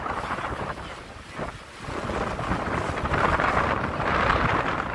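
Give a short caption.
Wind buffeting the microphone on a sailing catamaran under way, over the rush of the sea along the hull.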